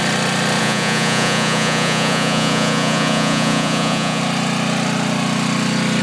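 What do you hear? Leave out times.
Briggs & Stratton 11 hp generator engine running steadily on natural gas through a tri-fuel carburetor conversion, at about 3,600 rpm. It runs loud and even, the mixture opened up enough to run smoothly.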